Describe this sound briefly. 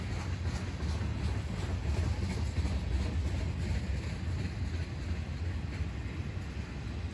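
Freight cars (boxcars and tank cars) of a manifest train rolling past: a steady, deep rumble of steel wheels on rail.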